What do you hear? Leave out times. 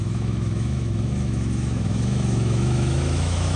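Side-by-side UTV engines working up a rocky trail climb, revving and easing off in repeated throttle blips so the pitch rises and falls.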